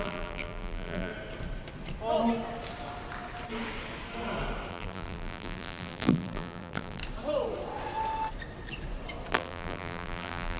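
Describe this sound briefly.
Badminton rally in an indoor hall.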